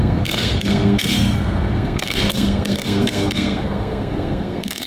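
Arc (stick) welder striking and running an arc on a steel pipe-to-base-plate joint: three short spells of sputtering crackle that keep stopping, over the welder's steady low hum. The arc is not very strong at this current setting, so the welder needs turning up.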